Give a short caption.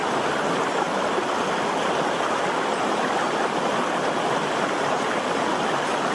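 Shallow, rocky stream rushing steadily over stones.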